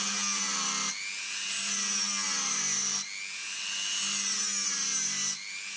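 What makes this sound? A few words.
rotary tool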